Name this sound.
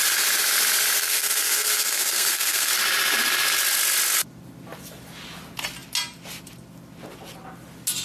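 belt grinder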